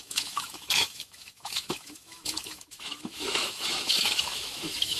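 Wet mud squelching and water sloshing as feet and hands move through a muddy pond bed, with scattered sharp wet clicks and splats, the loudest about a second in.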